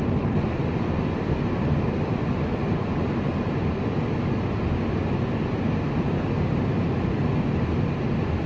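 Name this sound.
car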